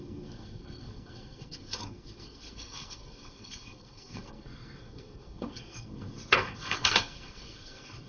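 Hard plastic cabinet parts of a small portable TV being handled: scattered clicks, knocks and rubbing, loudest in a short burst of clatter about seven seconds in, over a steady low hum.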